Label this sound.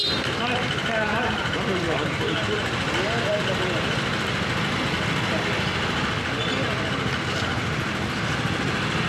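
vehicle horn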